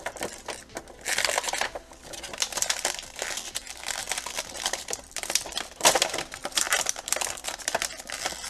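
Clear plastic blister tray crinkling and crackling in the hands in irregular bursts as an action figure is pried out of it.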